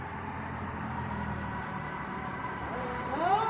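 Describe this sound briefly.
Fire truck siren wailing as the apparatus pulls out and passes.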